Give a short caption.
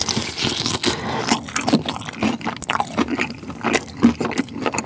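Biting into and chewing a drumstick of sticky, sauce-glazed Korean yangnyeom fried chicken, the meat torn from the bone. It is a rapid, irregular run of short clicks, crackles and smacks.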